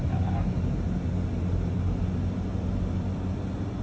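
Toyota car's engine running with a low, steady hum during a test run just after a second-hand automatic gearbox was fitted, the old one having driven only in reverse.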